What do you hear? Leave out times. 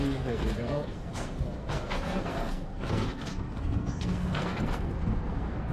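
Fast-food restaurant counter ambience.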